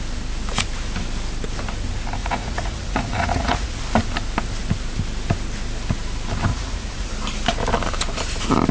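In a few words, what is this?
room tone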